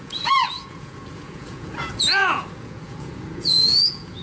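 Three short animal calls: the first two rise and fall in pitch, the second is the loudest, and the last is higher and whistle-like.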